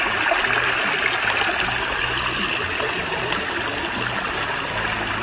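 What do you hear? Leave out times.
Small waterfall on a woodland brook: water splashing and trickling steadily over rocks into a pool.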